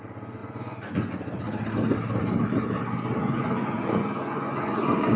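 Royal Enfield Classic 350 single-cylinder engine running as the motorcycle climbs a hill road. It gets louder about a second in as it works harder.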